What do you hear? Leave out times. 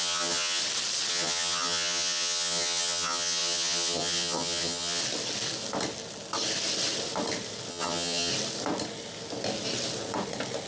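Mixed vegetables sizzling and steaming in a hot stainless-steel wok just after a splash of water, with a metal ladle scraping and clicking against the wok as they are stirred.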